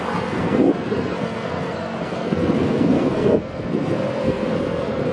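Wind buffeting the microphone in a steady rumble, with a faint steady hum joining about halfway through.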